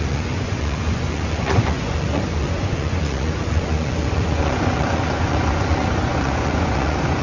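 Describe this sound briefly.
Steady hum of running industrial paper-cutting machinery.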